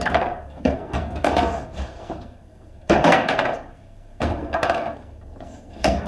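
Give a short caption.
Table football game in play.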